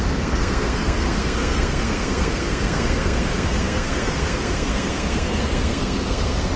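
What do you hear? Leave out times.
Skelwith Force waterfall: white water pouring through a narrow rock channel, a steady, unbroken rush.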